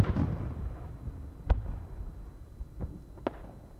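Aerial firework shells bursting. A loud boom comes just after the start and rolls on in a long rumbling echo, a second loud report follows about a second and a half later, and several smaller pops come near the end.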